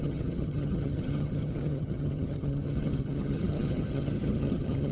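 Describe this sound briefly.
Steady low rumble of a car driving at an even speed on a paved road, picked up by a camera mounted outside on the hood, with wind on the microphone and road noise.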